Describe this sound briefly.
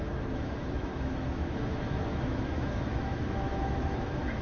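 Steady engine and road rumble inside the cabin of an intercity coach moving at highway speed, with faint voices in the background.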